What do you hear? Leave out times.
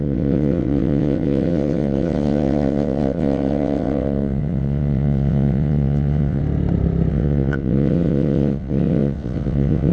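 Enduro dirt bike's engine running hard under throttle, heard from on the bike, its pitch holding for long pulls and dipping briefly half a dozen times. Sharp knocks from the bike over the bumpy track come through now and then.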